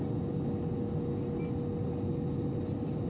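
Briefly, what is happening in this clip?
Steady jet airliner cabin noise from a window seat beside the wing of an Airbus A321-200 on approach with its flaps extended: a dense, even rumble of airflow and engines.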